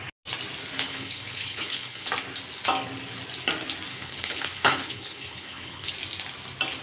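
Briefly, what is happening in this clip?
Onions frying in hot oil in a metal kadai, a steady sizzle, with a spatula scraping and clicking against the pan.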